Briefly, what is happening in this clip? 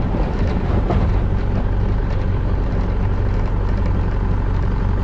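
A 4WD's engine running as the vehicle rolls along a gravel track.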